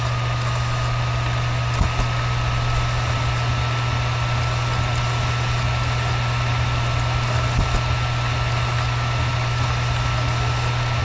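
Steady low electrical hum with a thin high whine and hiss in the recording, broken by two sharp computer mouse clicks, one early and one about six seconds later.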